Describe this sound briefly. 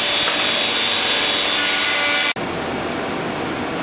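X-Carve CNC router spindle running and milling MDF.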